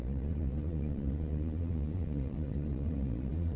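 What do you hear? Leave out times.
Airbus A320 airliner cabin noise heard from a window seat over the wing: a steady, even jet and airflow rumble with a faint steady hum running through it.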